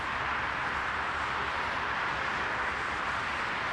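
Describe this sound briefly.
Jet engines of a taxiing Boeing 777-200ER at low taxi thrust.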